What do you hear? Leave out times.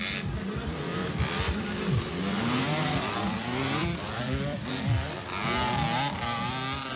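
Several dirt bike engines revving hard as they accelerate on a dirt track, their overlapping pitches rising and falling with each gear change.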